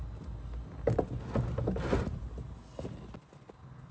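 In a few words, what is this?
wrench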